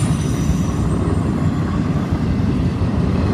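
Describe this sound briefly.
Freight train of loaded auto rack cars rolling past with a steady rumble of steel wheels on the rails. The wheels squeal high-pitched on the curve.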